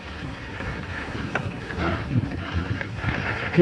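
A mountain bike rolling fast down a dirt and gravel trail: its knobby tyres run with a steady, rough rumble over loose ground, and the bike gives a few rattles, one sharp click about one and a half seconds in.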